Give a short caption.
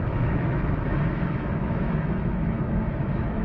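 Boeing 777-300ER airliner on final approach, its twin GE90 jet engines giving a steady loud rumble with faint whining tones above it.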